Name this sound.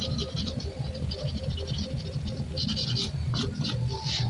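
pastel on paper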